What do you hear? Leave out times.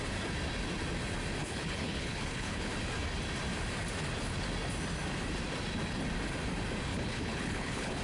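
Empty steel coal hopper cars of a freight train rolling past, their wheels clattering steadily over the rail joints with a continuous rumble.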